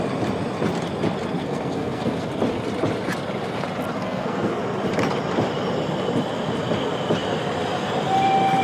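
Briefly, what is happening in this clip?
Rügensche Bäderbahn narrow-gauge passenger coaches rolling steadily past close by, their wheels clattering over the rail joints with a faint high squeal now and then.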